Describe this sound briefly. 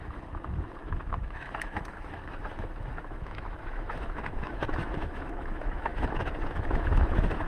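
Mountain bike riding down a dry dirt singletrack: tyres running over dirt and stones, with many quick rattles and knocks from the bike over bumps, and wind buffeting the camera microphone.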